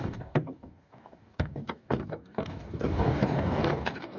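Knocks and thuds of a snowmobile's hull bumping against a pickup's tailgate and bed as it is heaved aboard, with a stretch of scraping and sliding about two-thirds of the way in.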